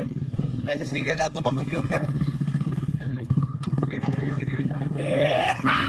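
Trail dirt bike engine idling steadily nearby, with people talking over it; a loud rising glide near the end.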